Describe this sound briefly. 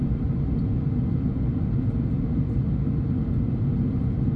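Steady cabin drone of an Airbus A330neo in flight: an even, loud low rumble from its Rolls-Royce Trent 7000 engines and the airflow.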